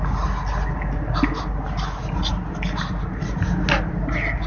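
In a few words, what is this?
footsteps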